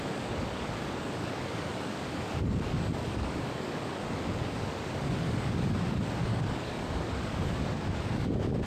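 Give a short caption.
Steady rushing of a fast mountain river in white water.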